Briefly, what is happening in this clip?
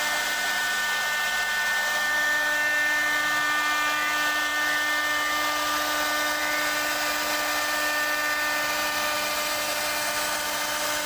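A CNC router spindle runs at speed while its bit cuts a carved pattern into a wooden board. It makes a steady whine of several tones over the hiss of cutting wood, and the pitch of some tones shifts now and then as the cut changes.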